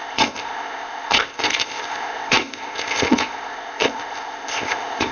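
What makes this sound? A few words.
axe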